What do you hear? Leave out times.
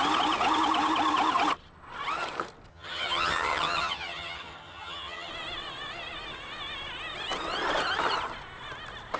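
Whine of an RC scale crawler truck's small electric motor and gears, wavering up and down in pitch with the throttle, broken by several abrupt cuts.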